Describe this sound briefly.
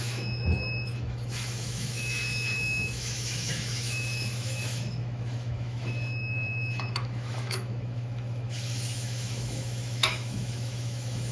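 Workshop background: a steady low hum with several short high-pitched beeps and a few sharp clicks.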